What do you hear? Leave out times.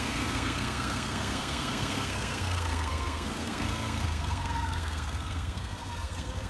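Quad bike engine running steadily as it rides over a dirt track, its low drone rising and easing a little now and then.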